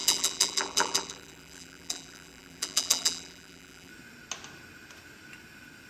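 Wire whisk beating crêpe batter in a glass bowl, clinking against the glass in quick strokes, about seven a second, for a second and a half. A single clink follows, then a short run of four or five sharp taps about two and a half seconds in.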